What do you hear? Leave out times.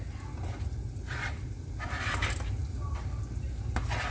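Metal tongs clicking against a plastic container and a mixing bowl as egg-coated okra pieces are lifted out and dropped into flour: scattered single clicks.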